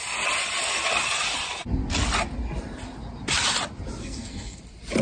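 Steel trowel scraping wet cement render across fibreglass mesh on a chimney: one long scrape, then two shorter strokes, and a sharp tap near the end.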